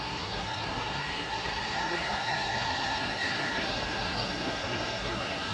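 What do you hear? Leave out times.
JR East E531 series electric commuter train running alongside the platform, its traction motors whining in several tones that slowly fall in pitch as it slows, with wheel and rail noise underneath.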